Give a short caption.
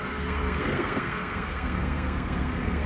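Diesel trains running at a railway platform: a low, pulsing engine rumble as a local diesel multiple unit pulls through behind the platform.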